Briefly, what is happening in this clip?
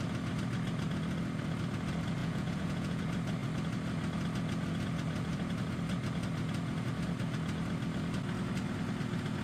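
1973 Kawasaki H1 500's air-cooled two-stroke three-cylinder engine idling steadily while warming up after a cold start. The owner thinks the idle on cylinder one needs to come up a little.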